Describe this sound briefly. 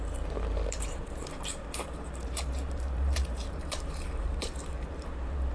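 Close-miked eating of king crab legs with butter sauce: wet chewing with a run of sharp clicks and smacks. A fan or air conditioner hums low underneath.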